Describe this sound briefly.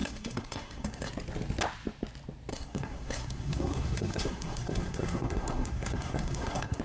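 Paintball markers firing, single shots and quick bursts of sharp pops.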